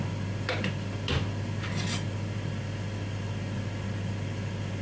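A table knife clinking and knocking against a plate of toasted crumpets a few times, the loudest knock about a second in and a short scrape just after, over a steady low hum.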